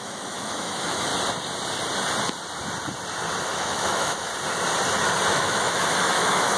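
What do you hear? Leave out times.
Rough ocean surf breaking and foaming over jetty boulders: a continuous loud rush of water.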